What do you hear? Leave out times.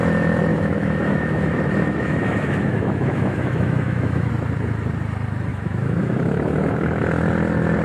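Honda Scoopy scooter's single-cylinder engine through an aftermarket RRGS Tsukigi racing exhaust, ridden at low speed: a steady exhaust note that rises and falls with the throttle and is not too noisy.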